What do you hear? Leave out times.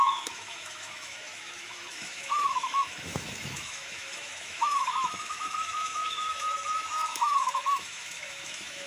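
Zebra dove (local perkutut) cooing: four bouts of short, wavering coos.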